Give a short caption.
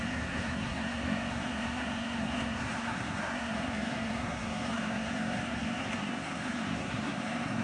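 Engine of a railroad spike-driving machine running steadily.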